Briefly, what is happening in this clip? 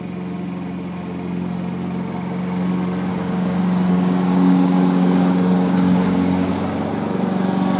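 Small petrol engine of a walk-behind push lawn mower running steadily at an even pitch while mowing.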